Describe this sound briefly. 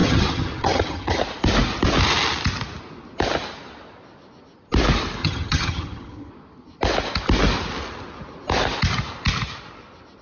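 Consumer fireworks going off in quick succession: sharp bangs, each trailing off, in clusters with brief pauses.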